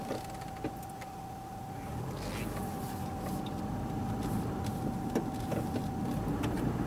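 Car engine and road noise heard from inside the cabin while driving, the low rumble growing louder about two and a half seconds in as the car speeds up. A steady high whine and a few small clicks run under it.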